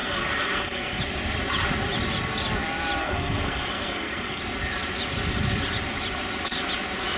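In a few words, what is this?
sheep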